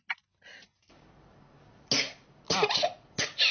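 A young woman coughing: a run of short, sharp coughs, some in quick pairs, starting about one and a half seconds in.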